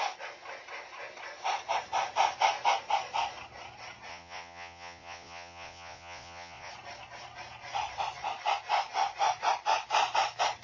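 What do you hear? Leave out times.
Model of Tweetsie steam locomotive #12 chuffing in a fast, steady beat as it runs.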